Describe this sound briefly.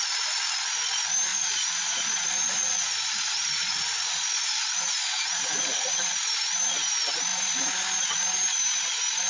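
A small high-speed motor or tool running steadily: a high whine that wavers a little in pitch over a hiss.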